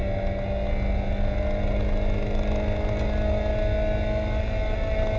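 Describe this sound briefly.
Spec Miata's 1.8-litre four-cylinder engine heard from inside the caged race car, held near 6,000 rpm at full throttle with the pitch climbing slowly.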